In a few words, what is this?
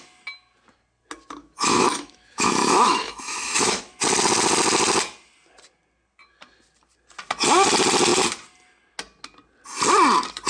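impact wrench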